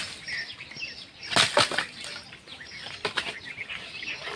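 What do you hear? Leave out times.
Heavy cleaver-style knife chopping on a wooden cutting board: scattered single chops.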